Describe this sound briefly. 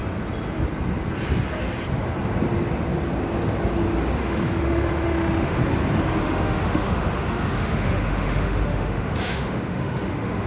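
Road traffic on a city street: a steady noise of passing cars and a bus, with an engine hum that comes and goes and a few sharp clicks.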